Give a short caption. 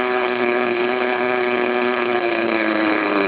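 K&B .61 model airplane glow engine, modified by C.F. Lee, running on a test stand with its throttle being worked.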